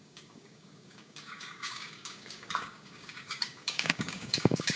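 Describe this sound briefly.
Cairn terrier puppy eating quickly from a metal bowl: a steady run of irregular clinks, rattles and scrapes against the bowl.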